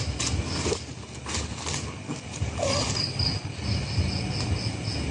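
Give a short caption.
Crickets chirping in runs of rapid high pulses, with scattered clicks and rustles.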